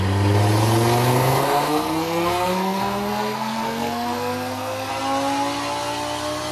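Audi TT RS's turbocharged five-cylinder engine, stage-one tuned with an aftermarket intake, making a full-throttle pull on a chassis dyno. Its pitch rises steadily for about seven seconds, then drops off sharply as the throttle is lifted near the end.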